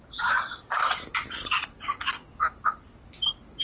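A faint, thin, broken-up voice over a phone line, too garbled to make out the words.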